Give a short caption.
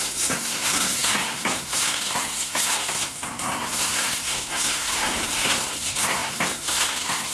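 Raw chicken pieces in a red chili powder, salt and ginger-garlic paste marinade squelching as a plastic-gloved hand mixes them by hand in a steel bowl: an uneven, continuous run of small wet squishes.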